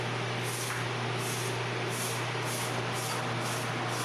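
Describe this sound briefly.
Room tone: a steady low hum under an even hiss, with a few faint clicks.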